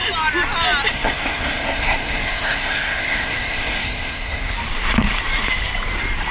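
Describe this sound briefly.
Shallow ocean surf sloshing and churning around a camera held at the waterline.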